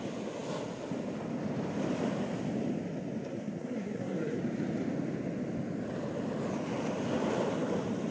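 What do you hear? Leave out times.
Small waves breaking and washing up on a sandy beach.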